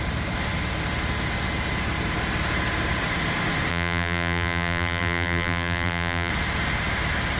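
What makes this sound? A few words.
generator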